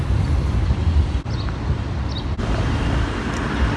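Outdoor city-square ambience: a steady low rumble of road traffic, briefly broken a few times, with a couple of faint high chirps.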